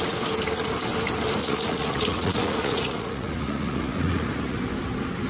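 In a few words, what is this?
coolant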